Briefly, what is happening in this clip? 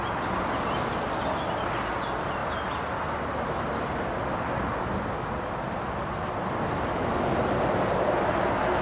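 Steady motorway traffic.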